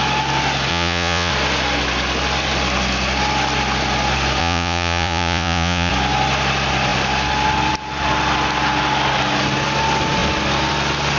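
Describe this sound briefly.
Semi truck's diesel engine running steadily at low speed while the rig creeps through a tight turn, with a steady high whine over it and a few brief drops in level.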